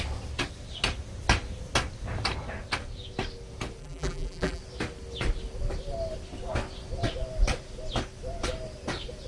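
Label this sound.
clicking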